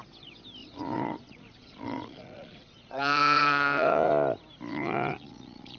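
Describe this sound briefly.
Animal calls.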